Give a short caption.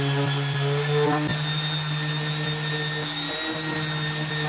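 Electric random orbital sander running at a steady speed against a steel knife blade, a steady motor drone with a high-pitched whine.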